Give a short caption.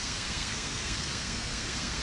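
Seljalandsfoss waterfall heard close up: a loud, steady rush of falling water and spray.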